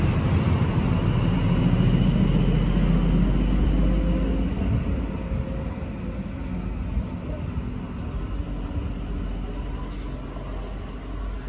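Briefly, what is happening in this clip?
Passenger train going by.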